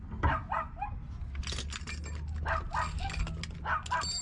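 A dog barking over and over, several short barks a second, with a steady low hum underneath.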